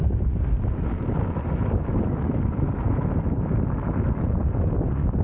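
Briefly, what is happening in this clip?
Wind buffeting the microphone of a camera moving along with an electric unicycle on a gravel trail: a steady, heavy low rumble.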